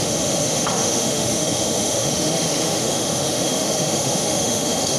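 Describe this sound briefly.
Shrimp, mushrooms and tomatoes frying in oil in a pan over an MSR WhisperLite liquid-fuel camp stove: a steady sizzle and hiss, with light clicks of chopsticks against the pan and plate scattered through it as the food is stirred.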